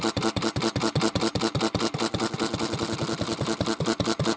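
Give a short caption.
Kubota AN-type single-cylinder kerosene stationary engine running steadily, with a fast, even beat, its valve cover off and the valve gear exposed.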